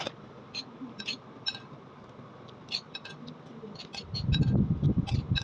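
Metal spoon clinking and scraping against a ceramic soup bowl in quick, irregular taps as the last of a bowl of noodle soup is eaten. About four seconds in comes a low rumble lasting over a second, the loudest sound here.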